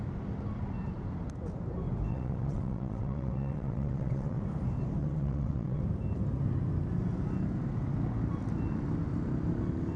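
Steady low rumble of a motor vehicle engine running, with street traffic noise and faint voices of people around.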